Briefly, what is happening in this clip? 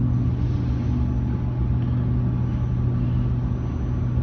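A steady low mechanical hum with a few faint steady tones above it, holding an even level.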